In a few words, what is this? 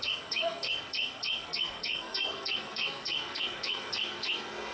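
bird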